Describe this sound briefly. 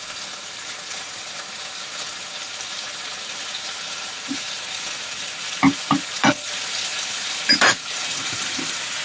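Diced chicken sizzling quietly in a non-stick frying pan. A wooden spoon and metal tongs tap and knock against the pan a handful of times as the pieces are stirred and turned.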